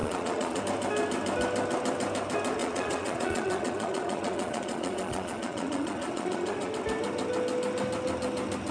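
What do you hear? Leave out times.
Bakso (meatball) forming machine running, its motor and forming gears turning with a rapid, steady, even clatter.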